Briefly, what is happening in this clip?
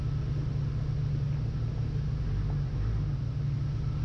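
A 4x4 Jeep's engine running steadily with a low rumble, its note rising and falling several times as the throttle changes.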